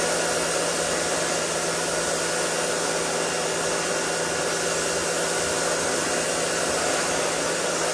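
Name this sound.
pressure washer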